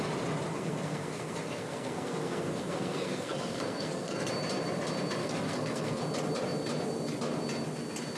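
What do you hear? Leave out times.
BNSF three-bay covered hopper cars rolling slowly past, their steel wheels rumbling on the rail and clicking irregularly over the track.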